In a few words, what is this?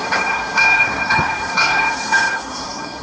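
level crossing bell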